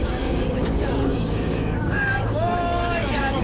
Донецька область, Украина - Беседы и пение в автобусе
Беседы в салоне и пение песен пассажирами